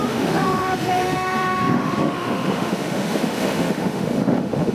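Tropical storm wind: a loud, steady rushing noise, with wind buffeting the microphone. Over it a high, level wailing tone with overtones sounds in a few long notes and stops about two and a half seconds in.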